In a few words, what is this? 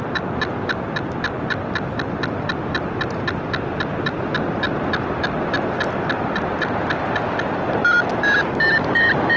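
variometer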